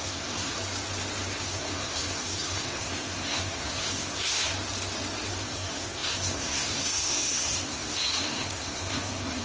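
Stuffed kulcha sizzling in butter on a hot flat griddle (tawa) as a metal spatula presses it down. The steady sizzle swells briefly a few times, most plainly about four and a half and seven and a half seconds in.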